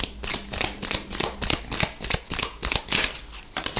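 A deck of cards being shuffled by hand: a rapid, uneven run of crisp card clicks, with one louder click about three seconds in.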